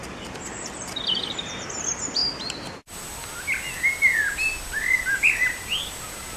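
Birds chirping and singing over a steady background hiss, with short, quick chirps. The sound breaks off abruptly about halfway through, and lower-pitched chirps follow.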